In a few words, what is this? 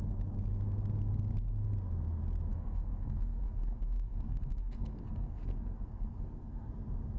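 car engine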